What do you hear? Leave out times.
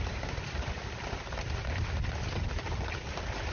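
Heavy rain falling steadily.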